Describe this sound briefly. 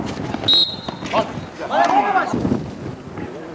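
Players' voices calling and shouting across an outdoor basketball court.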